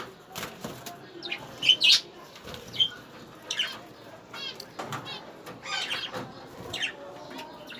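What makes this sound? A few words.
pet bird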